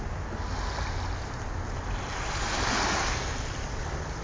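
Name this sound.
ocean waves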